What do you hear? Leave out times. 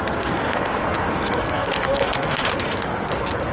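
Gift wrapping being taken off a small box by hand.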